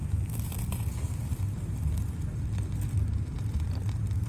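Wood fire crackling in a small gasifier camp stove with a burger patty cooking on its wire grill: scattered faint pops and ticks over a low steady rumble.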